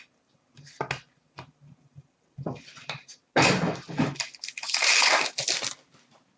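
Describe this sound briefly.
A few light clicks and taps of cards being handled.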